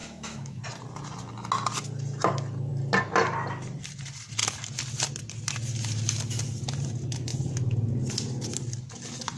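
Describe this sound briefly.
Thin clear plastic bag crinkling and rustling as a wristwatch is handled and unwrapped.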